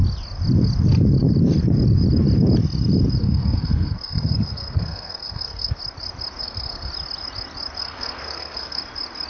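Meadow insects chirping in a steady, rapid, pulsing high trill. Under it a loud low rumbling noise, the loudest sound, dies away about four and a half seconds in.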